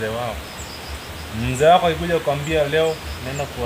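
A man talking in Swahili in short phrases outdoors, with faint high chirps in the background.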